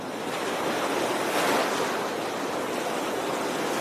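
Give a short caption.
Ocean surf.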